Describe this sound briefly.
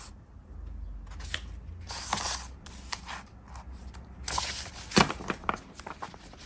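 Paper packaging being rustled and torn open by hand, in irregular bursts with a few sharp crackles.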